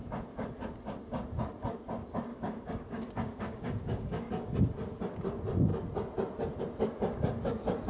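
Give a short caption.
Steam locomotive approaching under power, its exhaust beating in a regular rhythm that grows louder as it nears.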